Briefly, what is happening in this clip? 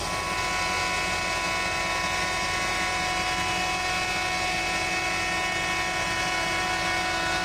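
A standing HG/S class steam locomotive hisses steadily.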